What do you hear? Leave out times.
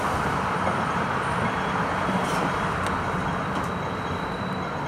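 Hong Kong double-decker electric tram riding along its tracks: a steady running noise of wheels on rails and a constant low hum, heard from the upper deck.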